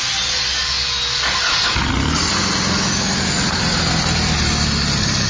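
Nissan Navara engine starting about one and a half seconds in with a brief flare, then idling steadily through a full straight-through exhaust with no resonator and a short side-exit tip.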